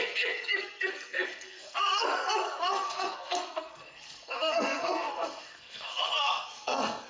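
Hearty laughter in short repeated bursts, several a second, coming in a few bouts.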